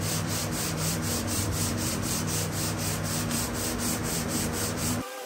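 Sanding sponge rubbed by hand back and forth over the bare wood of a drawer front, about four strokes a second. It cuts off abruptly near the end.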